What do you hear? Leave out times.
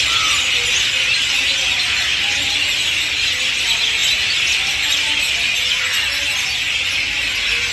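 A steady, high-pitched chorus of chirping wildlife among the trees, with short chirps scattered over it.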